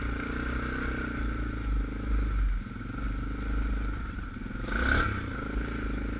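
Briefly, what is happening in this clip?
ATV engine running steadily under way on a snowy trail, with a low rumble and rattling throughout.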